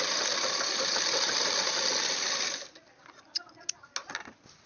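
Sewing machine stitching at a steady fast run for about three seconds, then stopping, followed by a few sharp clicks; the sound cuts off abruptly near the end.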